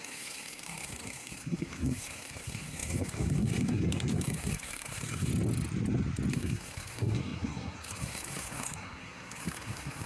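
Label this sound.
fishing reel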